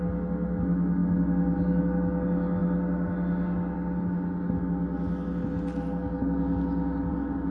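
Two large gongs on a frame ringing in a dense, sustained wash of many overlapping steady tones, the level gently swelling and ebbing as they are played.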